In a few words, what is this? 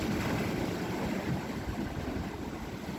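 waves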